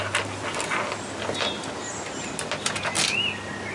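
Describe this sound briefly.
Light clicks and taps of small metal engine parts being handled, with faint bird chirps in the background.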